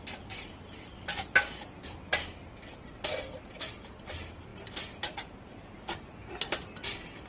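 A steel feeler gauge blade clicking and tapping against a straight edge and the cast engine-block deck while it is slid under the straight edge to check the Toyota 3S-FE block for warpage. A dozen or so light, irregular clicks.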